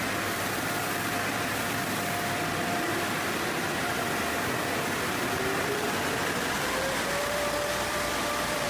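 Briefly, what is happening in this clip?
Car wash tunnel.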